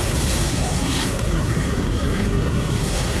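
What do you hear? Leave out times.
Steady low background rumble, like distant traffic.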